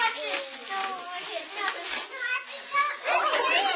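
Several young children's voices talking and calling out over one another, in a busy overlapping chatter.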